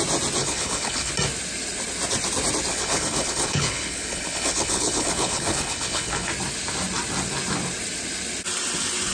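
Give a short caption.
Ground beef sizzling as it browns in a frying pan, with a kitchen knife crunching through a head of iceberg lettuce and a few sharp clicks of the blade against the plate.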